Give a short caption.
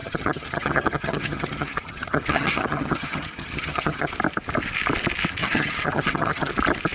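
Scott Aspect 35 hardtail mountain bike ridden fast down a dirt singletrack: a steady clatter of tyres and rattling bike parts over roots and stones.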